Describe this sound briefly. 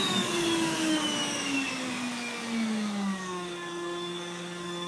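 Changesun 70 mm ten-blade electric ducted fan, driven by a 3000 kV outrunner, run up on the bench.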